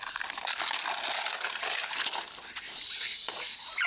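Scuffling and rustling as a 12-week-old Malinois puppy tugs on a burlap rag, with many short clicks; it eases off about three seconds in.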